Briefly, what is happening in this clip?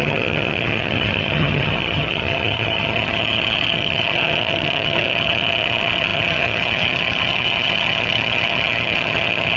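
International 4400's MaxxForce DT inline-six diesel idling steadily.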